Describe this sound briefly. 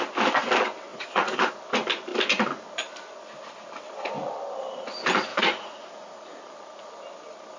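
Skincare bottles and containers being handled, picked up and set down.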